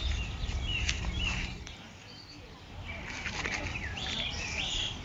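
Small birds singing and chirping, several short rising and falling calls throughout. A low rumble underneath stops about two seconds in.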